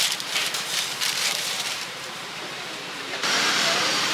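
Paper crackling and rustling as a sandwich is slid into a paper sleeve and wrapped, in quick irregular crinkles for about two seconds. About three and a half seconds in, a steady wash of street noise comes in.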